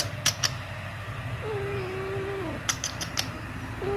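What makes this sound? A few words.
cat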